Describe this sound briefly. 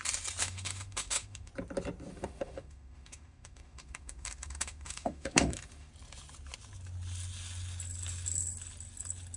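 Small plastic bags of diamond-painting beads crinkling and rustling as they are handled and opened, in uneven bursts. A few sharp knocks on the desk stand out.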